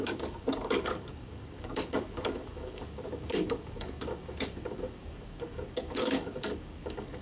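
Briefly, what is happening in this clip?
Hand-work noise of wiring a duplex receptacle into a metal electrical box: irregular clicks, taps and rustles of stiff copper wire and the plastic receptacle, with a few louder clusters, over a low steady hum.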